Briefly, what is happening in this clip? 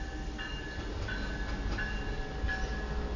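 A diesel locomotive passes close with a loud, deep engine rumble.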